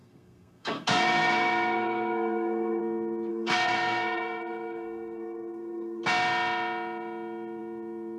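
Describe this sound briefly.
An 1856 courthouse clock bell tolling the hour.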